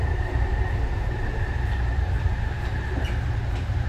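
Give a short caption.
Cabin noise inside a Yongin EverLine light-rail car running on its steel rails: a steady low rumble with a thin whine that sinks a little in pitch as the train slows into a station.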